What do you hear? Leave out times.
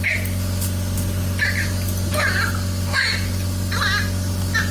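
A newborn baby's first cries just after delivery by caesarean section.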